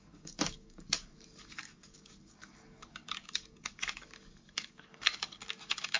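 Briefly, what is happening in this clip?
Small screwdriver backing stiff T8 Torx screws out of a Mac mini hard drive's mounting bracket: scattered small clicks, scrapes and creaks of the driver and the bracket being handled, with a few sharper knocks now and then.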